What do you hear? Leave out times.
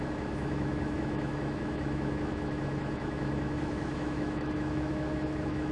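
Diesel engine of a 2003 Mercedes-Benz O530 Citaro Ü bus idling steadily, heard from inside the passenger cabin.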